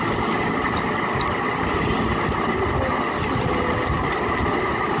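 A hand mashing and mixing chopped raw papaya and guava with mustard oil and chili in a plate: soft, irregular squishing, with a few faint clicks, over a steady low background rumble.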